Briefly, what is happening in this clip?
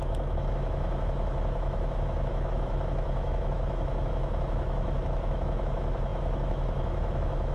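City bus engine running, a loud, steady low drone heard from inside the passenger cabin.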